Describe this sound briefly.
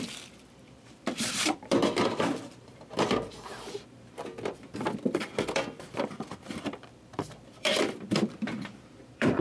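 A sealed trading-card hobby box being unwrapped and opened by hand: wrapping crinkles and tears, cardboard and a metal tin are handled, and there are a dozen or so sharp knocks and clacks scattered through it.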